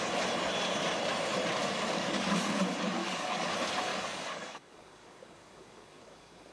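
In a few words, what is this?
steam train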